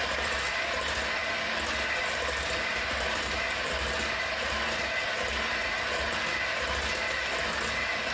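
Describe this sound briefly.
Electric hand mixer running steadily, its beaters whisking cheesecake batter in a bowl.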